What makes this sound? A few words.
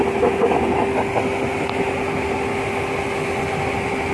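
pressure washer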